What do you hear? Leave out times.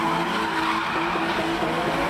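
Drift cars, a BMW E36 among them, sliding sideways past the course with their engines revving up and down over and over and their tyres squealing and skidding.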